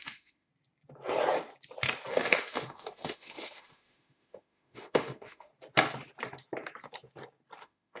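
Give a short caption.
2016-17 Upper Deck Series 1 hockey card packs being torn open, with their wrappers crinkling and cards being handled: a long string of short tearing and rustling noises broken by brief pauses.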